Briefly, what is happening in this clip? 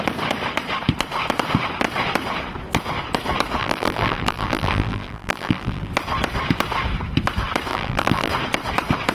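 King of Colour multi-shot firework cake firing continuously.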